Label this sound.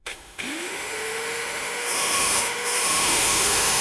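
cut-off wheel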